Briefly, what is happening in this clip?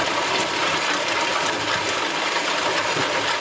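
A Mud Mixer concrete mixer running, with wet concrete pouring from its chute and being raked into a form, a dense steady rasping.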